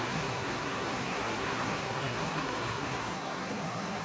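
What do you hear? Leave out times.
Lippmann 3048J-W portable jaw crusher plant being test-run: a loud, steady mechanical noise.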